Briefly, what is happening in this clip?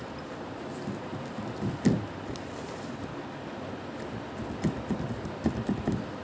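Steady background hiss, with a few soft, low thumps and knocks from hands handling homemade play dough.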